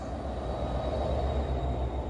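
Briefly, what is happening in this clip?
NJ Transit PL42AC diesel locomotive and its Comet V coaches arriving.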